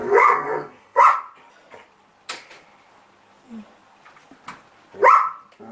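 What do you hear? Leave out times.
German Shepherd barking at an electric pedestal fan.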